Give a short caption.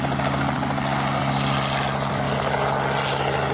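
Robinson R44 light helicopter lifting off and climbing away, its engine and main rotor running steadily at flight power with an even beat from the blades.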